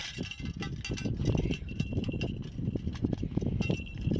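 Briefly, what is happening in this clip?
Wind buffeting the microphone in rough gusts, with repeated light metallic clinks and an on-and-off thin ringing over it.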